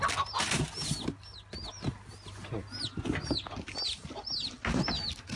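Chickens calling: a rapid run of short, high peeping calls, several a second, with a sharp knock about four and a half seconds in.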